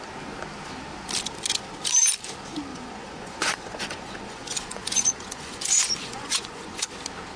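Clothes hangers clicking and rattling on a metal clothing rack as garments are pushed along it: a string of sharp clicks and short jangles over a steady store hum.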